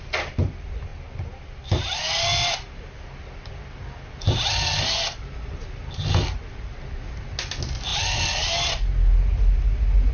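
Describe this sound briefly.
Milwaukee Fuel brushless cordless drill/driver backing out the screws of a drill housing in five short bursts, each with a whine that rises as the motor spins up. Sharp clicks of the tools being handled come between the bursts.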